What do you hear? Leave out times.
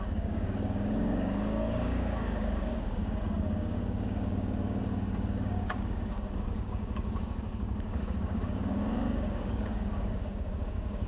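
CFMoto X8 ATV engine running steadily on a descent, its pitch rising and falling a few times with the throttle.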